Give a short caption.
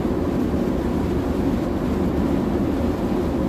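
Steady, unbroken drone of shipboard machinery on a bulk carrier, mostly a low rumble with faint steady hum tones above it.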